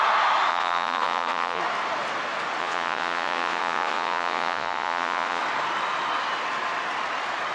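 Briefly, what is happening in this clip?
Large audience applauding in a hall.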